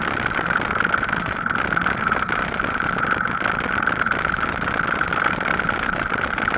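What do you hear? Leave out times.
Riding noise of a Gazelle Paris C7 e-bike on a tarmac cycle path: a steady rushing noise with a constant hum that never changes.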